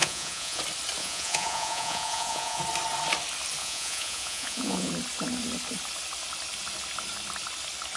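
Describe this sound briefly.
Potato wedges deep-frying in hot oil in a wok, a steady sizzle throughout. Several sharp clicks and taps come through it as metal tongs knock against the pan while the wedges are lifted out.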